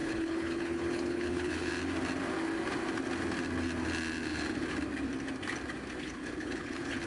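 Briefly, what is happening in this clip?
Race truck's engine running hard under load.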